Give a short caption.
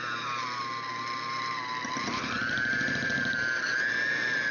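Electric hand mixer beating a block of cream cheese in a glass bowl.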